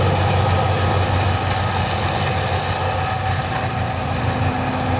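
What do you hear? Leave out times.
John Deere 6190R tractor's six-cylinder diesel engine running under load while it drives a rear-mounted FAE hammer forestry mulcher through brush and branch debris.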